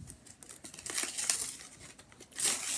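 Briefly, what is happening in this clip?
Clear plastic fingerboard packaging crinkling and tearing as it is handled and opened.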